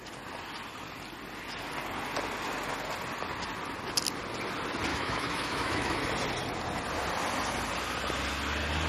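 Road traffic at a junction: vehicle noise swells over several seconds, with a low engine hum in the last few seconds.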